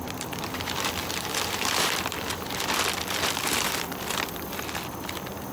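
Plastic shipping bags crinkling irregularly as they are handled and opened, loudest in the middle stretch.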